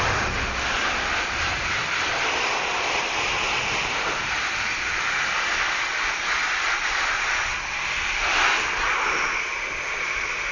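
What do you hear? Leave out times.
Garden hose spray nozzle hissing as its shower of water patters onto broad plant leaves. The spray runs steadily, swelling briefly a couple of times.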